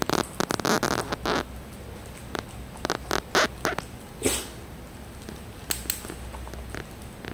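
A puppy licking and nibbling at a small piece of sweet potato on a tile floor: clusters of short wet smacks and clicks, densest about half a second in and again around two and a half to three and a half seconds in, with a few single ones later.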